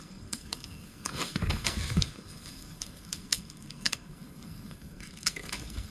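Bolo knives trimming freshly dug cassava roots: faint, scattered light chops and clicks at an irregular pace as the roots are handled.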